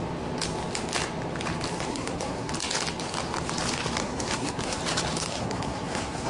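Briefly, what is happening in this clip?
Wax-paper wrapper of a 1989 Topps baseball card pack crinkling and tearing as it is peeled open by hand.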